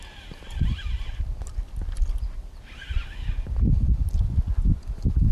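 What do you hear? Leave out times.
Wind buffeting the microphone in uneven gusts, with a spinning fishing reel being cranked in short spells, including while a fish is on the bent rod.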